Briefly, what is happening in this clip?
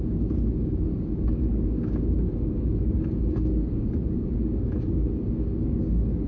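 Airbus A320-family airliner cabin noise while taxiing: a steady low drone and rumble from the jet engines and rolling wheels, with light knocks as the tyres cross the concrete slab joints.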